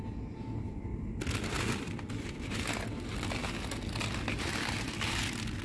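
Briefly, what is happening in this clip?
Thin clear plastic clamshell food container crinkling and crackling as it is picked up and turned over in the hand.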